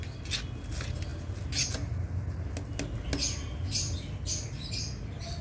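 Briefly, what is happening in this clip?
Rose-ringed parakeet's beak and claws clicking and scraping on the wire bars of a cage as it clings and climbs.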